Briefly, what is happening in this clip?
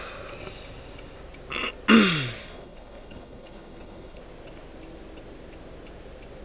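Car engine heard from inside the cabin, idling quietly while the car waits at an intersection.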